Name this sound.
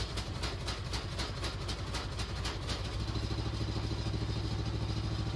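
tractor engine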